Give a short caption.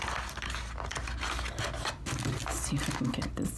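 A cardboard box of stamping polishes is opened by hand and its foam-lined tray of bottles pulled out. The sound is an irregular run of rustling, scraping and crinkling packaging, with many small clicks and knocks.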